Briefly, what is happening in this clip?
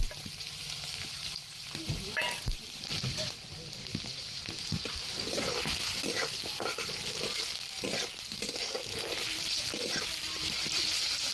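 Sliced onions sizzling in hot oil in a metal kadhai from the moment they drop in, while a metal spatula stirs them, scraping and clicking against the pan many times.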